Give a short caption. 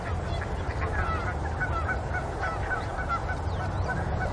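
Many birds calling at once, a dense and continuous chatter of short honking calls over a steady low rumble.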